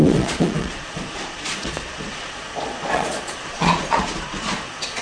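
A Doberman running on carpet after a thrown toy: a few soft paw thuds and short thumps, the loudest right at the start and a small cluster about four seconds in.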